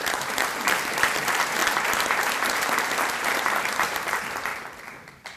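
Audience applauding with a dense clapping that starts at once, holds steady, then fades out about five seconds in.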